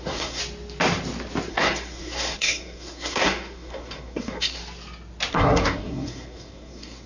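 A wooden door shut with a heavy thud about five and a half seconds in, after several sharp knocks and clicks of handling.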